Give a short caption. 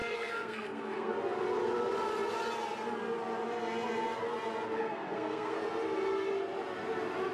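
A pack of modlite race cars running laps on a dirt oval, several engines at high revs, their pitch rising and falling as they go through the turns and down the straights.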